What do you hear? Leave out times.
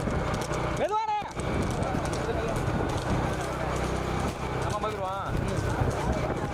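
Racing horses' hooves clattering on a paved road as rekla sulky carts pass, under loud voices.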